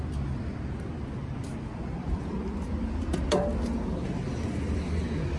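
Steady low rumble of cars and road traffic in a parking lot, with one short, sharp knock a little past halfway.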